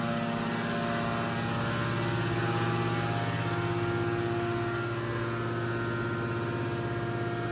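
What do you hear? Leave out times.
Steady hum of a hydraulic metal baler line running.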